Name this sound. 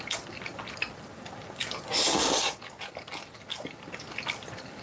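slurping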